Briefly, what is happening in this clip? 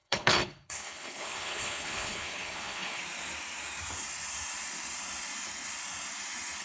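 Plastic model car body parts being sanded: a dry rubbing and scraping with a few sharp knocks.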